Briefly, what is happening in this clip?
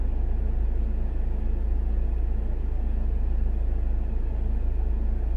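Steady low rumble of a car in stopped traffic, heard from inside the cabin.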